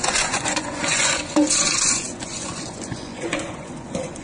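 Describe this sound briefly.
A fire-blackened metal cooking pot being scrubbed by hand with sand and a sacking scrubber to clean off soot: gritty scraping with small clinks and a knock.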